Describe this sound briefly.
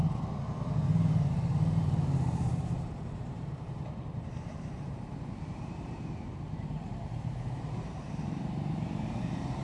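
Motorcycle engine running on the move.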